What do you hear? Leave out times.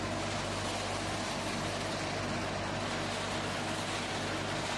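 Diesel engine of an Aimix AS-1.8 self-loading concrete mixer running steadily at an even pitch.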